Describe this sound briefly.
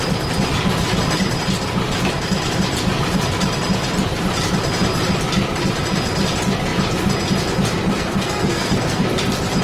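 Old flat-belt drill press driven from a steam-powered overhead line shaft, running steadily and drilling, with a fast, even mechanical clatter from the belts, pulleys and gearing.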